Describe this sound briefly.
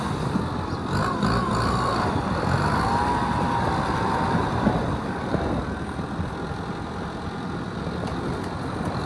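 Kubota M6240SUH tractor's diesel engine running under load while ploughing a flooded paddy field.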